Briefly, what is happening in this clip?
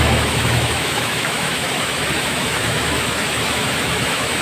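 Small waterfall pouring over a rock face and splashing into a shallow pool: a steady rushing hiss.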